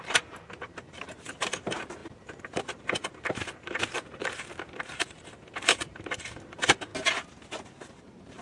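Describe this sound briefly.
A run of sharp metal clinks and clanks from a four-way lug wrench working the wheel lug nuts and a hydraulic floor jack being set and pumped under the front of the car, with a few short bursts of scraping.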